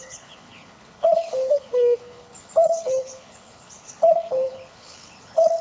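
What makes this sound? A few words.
cuckoo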